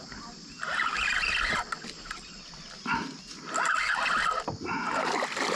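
A hooked fish splashing and thrashing at the water's surface while being reeled toward the boat, in short bursts, the loudest spell of splashing coming in the last second or so.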